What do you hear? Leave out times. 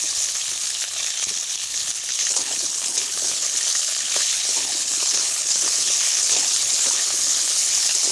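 Potato wedges and drumstick (moringa) pieces sizzling steadily in hot oil in an iron wok, with the occasional scrape and knock of a metal spatula stirring them.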